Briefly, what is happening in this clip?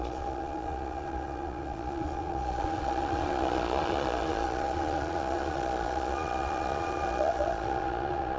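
Electric train running along the track, heard from on board: a steady low rumble with a steady two-tone whine.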